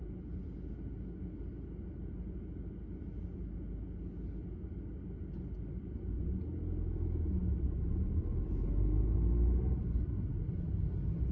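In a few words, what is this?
car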